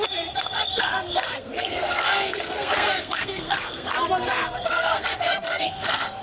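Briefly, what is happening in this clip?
A crowd of protesters chanting slogans together, many voices shouting in unison.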